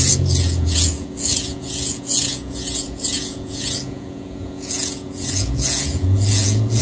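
Formbot MGN9H miniature linear rail carriage slid back and forth by hand under side load, giving a gritty rasping in repeated strokes about three a second, with a short pause near the middle. The noise comes from the block's recirculating balls and appears only when load is put on one side of the block, a fault the owner cannot identify.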